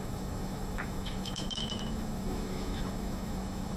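Billiard balls on a five-pins table clicking together about a second in, then a quick clatter of several sharp clicks with a brief ringing tone as balls strike the small pins and knock them over. Faint.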